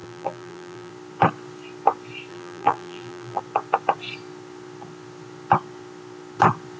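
Scattered light clicks and taps of a stylus on a tablet screen, about a dozen at irregular intervals, over a faint steady hum.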